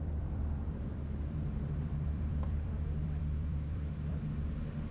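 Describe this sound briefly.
Steady low mechanical hum of a gondola terminal's machinery running as the cabins move through the station, with faint voices in the background.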